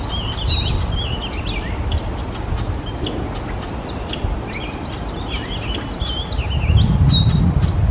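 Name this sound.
bird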